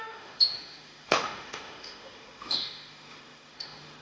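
Badminton rally: a shuttlecock struck by rackets, with one sharp hit about a third of the way in and lighter ones around it, and court shoes squeaking briefly on the hall floor several times.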